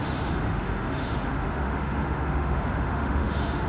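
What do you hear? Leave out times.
Steady, unbroken low rumble of vehicle noise, with no separate knocks, horn or other distinct events.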